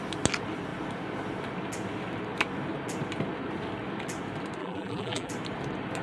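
A few sharp clicks and light crackles of snack packets being handled on a table, over a steady background hiss.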